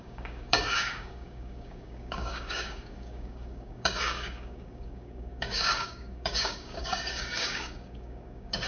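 A spoon stirring chunks of curried conch in a stainless steel pot, in several separate scraping strokes. A couple of them start with a sharp clink of the spoon against the pot, the first about half a second in.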